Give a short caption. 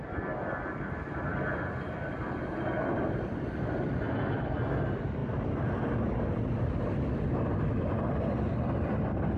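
Jet roar of an Airbus A319-111's CFM56 turbofans at takeoff climb power as the airliner climbs away.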